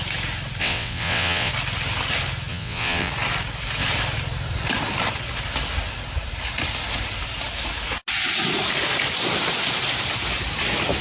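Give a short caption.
Motor-driven multipurpose crusher running: a steady low hum with frequent sharp knocks.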